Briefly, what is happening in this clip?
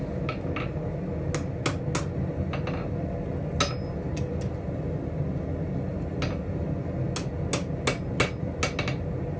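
Hand hammer striking a red-hot steel spatula blade on an anvil, in irregular runs of sharp blows with short pauses between, over a steady low hum.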